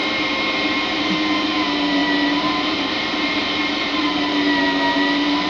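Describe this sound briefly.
A small motor running steadily with a whine whose pitch wavers slightly.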